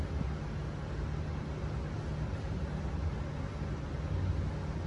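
Steady low mechanical hum with a rumble underneath, constant throughout.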